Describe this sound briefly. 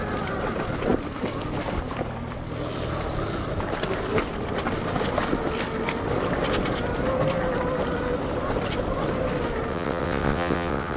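Electric enduro motorcycle with an MG160A 12 kW motor ridden over a dirt trail at part throttle: a faint whine that wavers up and down with speed under a steady rush of wind and ground noise, with frequent knocks and rattles from the bike over rough ground.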